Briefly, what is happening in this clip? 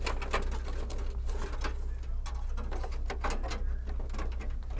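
An Asus Prime B560M motherboard being handled and shifted into place inside a steel PC case, giving irregular light clicks, knocks and scrapes, over a steady low hum.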